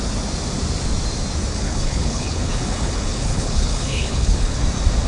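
Road traffic running steadily on a busy city street: a constant low rumble with a hiss over it.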